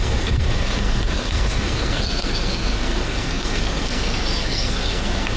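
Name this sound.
bird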